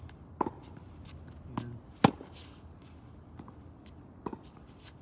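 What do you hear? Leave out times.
Tennis rally.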